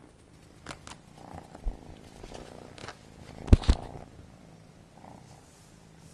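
Kitten purring steadily while it plays, with a few short knocks and a louder pair of thumps about three and a half seconds in.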